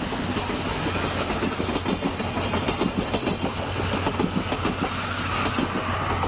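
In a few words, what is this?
train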